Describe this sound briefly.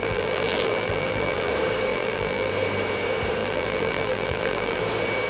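Steady mechanical hum and hiss of hatchery machinery, with a thin high whine held throughout. A few faint splashes come through as trout break the surface of the tank for hand-thrown feed.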